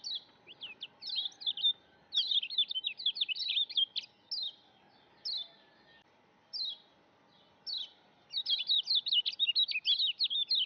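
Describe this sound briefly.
Lombok yellow white-eye (kecial kuning, a Zosterops) calling loudly.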